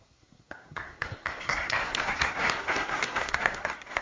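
Audience applauding: a few scattered claps about a second in, quickly building to steady applause.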